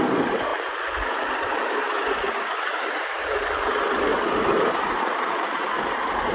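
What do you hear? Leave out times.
Self-propelled corn harvester's diesel engine starting up.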